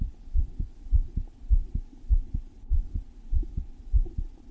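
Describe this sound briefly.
Adult man's heartbeat picked up by a microphone strapped against his chest: hard, thumpy, pounding beats repeating at an even pace.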